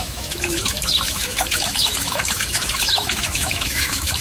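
Cooking oil poured in a thin stream into an iron kadai, trickling and pattering into the oil already in the pan.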